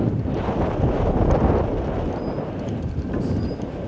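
Wind buffeting an outdoor microphone: a low, uneven rushing noise.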